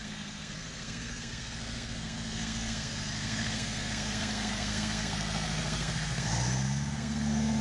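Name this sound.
SUV engine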